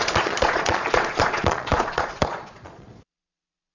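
Applause from an audience and panel, many hands clapping irregularly, dying away and cut off abruptly about three seconds in.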